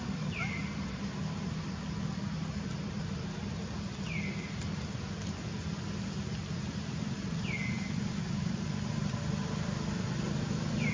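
Steady low rumble of a running vehicle engine. Over it, a short, falling, high chirp, typical of a bird call, repeats about every three and a half seconds, four times.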